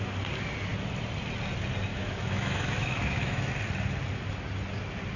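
Motor vehicles: a steady low engine hum over a general traffic haze, with a single short click less than half a second in.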